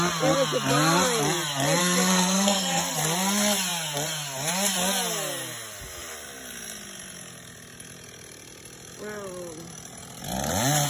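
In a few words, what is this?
chainsaw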